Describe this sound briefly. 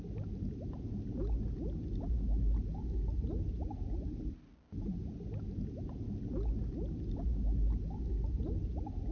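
Looped underwater ambience.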